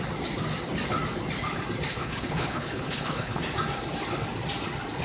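CC203 diesel-electric locomotive passing slowly at close range, its diesel engine running with a steady low rumble. There are occasional clicks from the wheels on the track.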